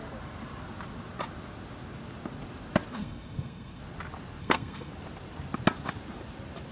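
Tennis rally on an indoor hard court: a string of sharp pops from rackets striking the ball and the ball bouncing, three of them much louder than the rest, over a steady background hiss.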